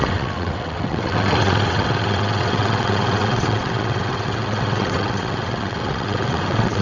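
Motorcycle engine running steadily, with a low hum and a broad noise haze.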